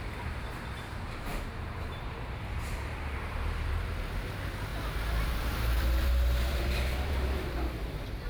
Zhonghua Rd., Beidou Township - Standing in front of the restaurant
In the roadside outside the restaurant, Traffic Sound, Binaural recordings, Zoom H6+ Soundman OKM II
Beidou Township, Changhua County, Taiwan, 23 December 2013